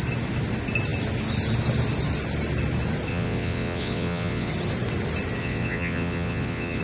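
Insects calling in one steady high-pitched drone, with a few faint bird chirps about halfway through.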